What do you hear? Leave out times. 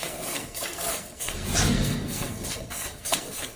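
Cow being milked by hand into a plastic bucket.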